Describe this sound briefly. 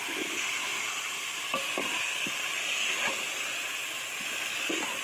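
Mutton sizzling as it fries in its spice paste in an aluminium pot.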